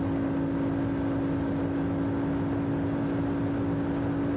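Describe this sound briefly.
Inside the cabin of a McLaren MP4-12C, its twin-turbo V8 holds a steady drone at very high constant speed, mixed with road and wind noise. The pitch creeps slightly upward as the car keeps gaining speed.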